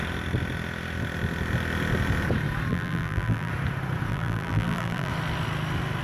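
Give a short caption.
Motorcycle engine running on the move.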